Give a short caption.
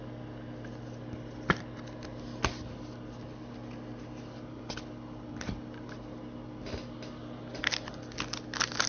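Trading cards handled with a few light clicks and taps.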